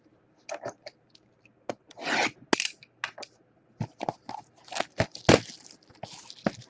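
Hands handling a plastic-wrapped trading card box: a string of sharp clicks and taps with crinkling rustles of the wrap, busier in the second half.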